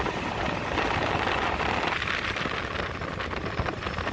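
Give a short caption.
Steady engine drone and rushing wind of a moving open-sided auto-rickshaw, heard from on board.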